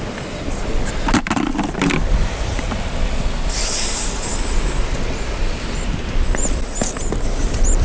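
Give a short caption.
Wind buffeting the microphone on an open rocky shore: a loud, fluttering low rumble.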